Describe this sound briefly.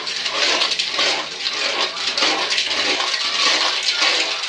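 A spoon stirring sugar and water round a metal kadai while the sugar dissolves.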